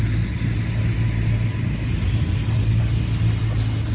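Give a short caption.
Newag Impuls II electric multiple unit moving off slowly.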